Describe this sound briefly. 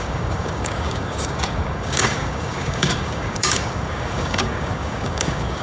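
An axe chopping wood: a series of sharp, irregularly spaced strikes, about seven in all.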